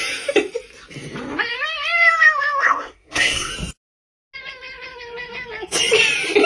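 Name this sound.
cat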